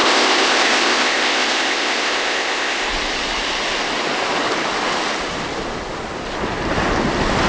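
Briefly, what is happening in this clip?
Gentle surf breaking and washing up a sandy beach, rising and falling in slow swells as each wave comes in.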